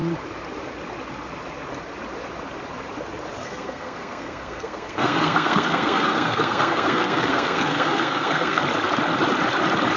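Shallow rocky stream flowing steadily. About five seconds in it becomes a louder, close rush of water pouring over rocks for about five seconds, then drops back to the softer, more distant flow.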